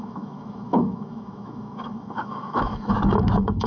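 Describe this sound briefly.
Water splashing and sloshing close to the microphone.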